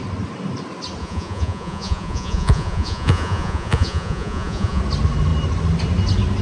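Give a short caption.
Basketball bouncing on an outdoor court: sharp thuds at irregular intervals.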